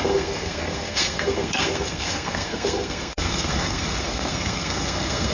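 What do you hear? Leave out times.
Instant noodles cooking in a stainless saucepan of boiling water: steady bubbling.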